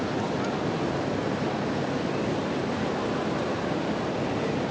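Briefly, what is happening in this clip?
Arena crowd noise: a steady, loud roar of many voices on a small camera microphone.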